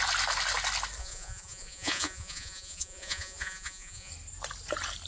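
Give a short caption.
Hands scooping and sloshing through shallow muddy water and wet mud, in irregular splashy bursts with scattered sharp clicks.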